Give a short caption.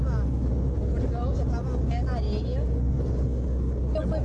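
Steady low road and engine drone inside a moving van's cabin, with people talking over it throughout.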